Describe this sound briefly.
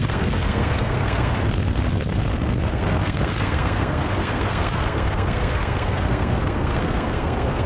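Heavy wind buffeting the microphone of a Royal Enfield Continental GT 650 ridden at high speed, a steady rush of noise with the bike's engine running underneath.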